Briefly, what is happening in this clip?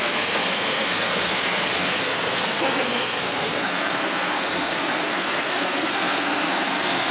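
Creek water rushing over a small rocky cascade into a pool.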